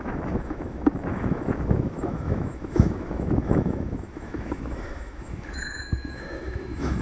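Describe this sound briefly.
A bicycle ridden along a tarmac path, rattling and knocking over a steady rumble of tyres and wind.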